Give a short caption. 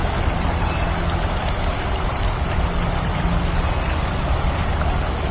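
Small stream flowing and rippling steadily over a shallow bed, with a steady low rumble underneath.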